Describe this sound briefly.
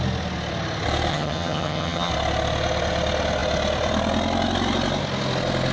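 Marshall 804 4WD tractor's diesel engine running as the tractor is driven, its revs rising and falling in repeated swells.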